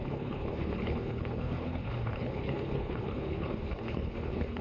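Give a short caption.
ATV engine running while riding.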